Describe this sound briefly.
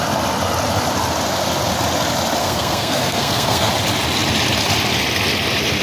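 Water rushing along a narrow concrete irrigation channel, with a small step where it spills down.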